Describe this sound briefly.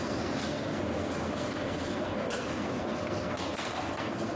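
Commercial kitchen background: a steady hum and rush of extraction and equipment, with scattered clinks and knocks of utensils and pans.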